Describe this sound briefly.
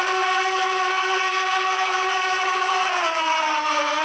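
Quadcopter drone's propellers whining at a steady pitch.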